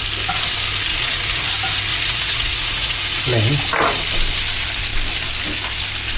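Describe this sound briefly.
Seafood pieces sizzling in hot oil in a frying pan on a gas hob, a steady frying hiss.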